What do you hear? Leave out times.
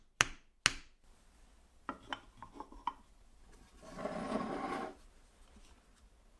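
Hand-tool workshop sounds.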